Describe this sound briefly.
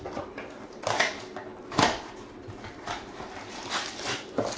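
A cardboard trading-card hobby box and its foil-wrapped packs handled and opened by hand: irregular crinkling and crackling of foil and plastic wrap, with sharp rustles.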